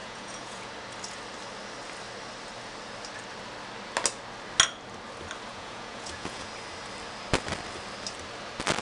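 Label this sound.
whisk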